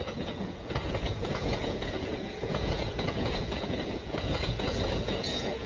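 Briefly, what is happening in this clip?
A train running by on rails, its wheels clicking over the rail joints.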